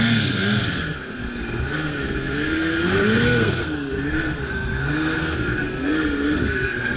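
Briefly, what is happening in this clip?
Snowmobile engine revving up and down again and again as the rider works the throttle through deep snow.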